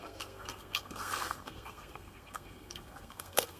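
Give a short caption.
Two people eating fast: chewing, slurping rice noodles and biting crunchy roast pork, with many short crunches and clicks scattered throughout.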